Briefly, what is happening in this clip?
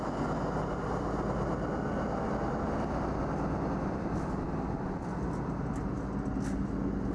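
XPT diesel power car running as it rolls slowly by.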